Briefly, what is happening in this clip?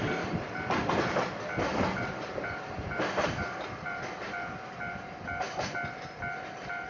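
Freight train of container wagons rolling past, wheels clacking over the rail joints with a steady rumble, while a ding repeats over and over.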